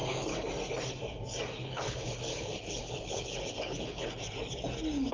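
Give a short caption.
Blending stick rubbing chalk pastel into paper: a soft, steady scraping rub as the gray and black are blended.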